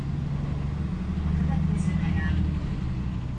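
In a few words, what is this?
bus engine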